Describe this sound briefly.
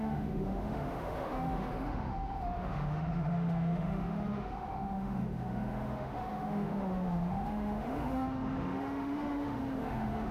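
Drift car's inline-six engine on the throttle, its pitch rising and falling again and again as the revs swing through the slides, over the hiss and squeal of tires sliding on the asphalt.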